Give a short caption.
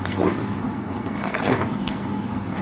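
Pages of a children's encyclopedia being turned by hand.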